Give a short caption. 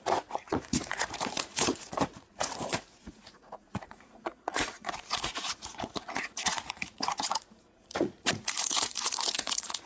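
A hockey card box and its inner pack being torn open by hand.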